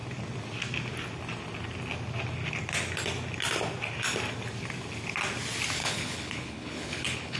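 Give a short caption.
Several cats crunching dry kibble.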